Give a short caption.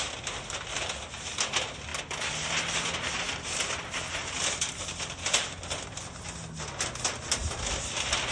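Thin, flexible metal portable stovepipe crinkling and scraping in a dense, irregular run of small clicks as it is unfolded, worked open and scrubbed down.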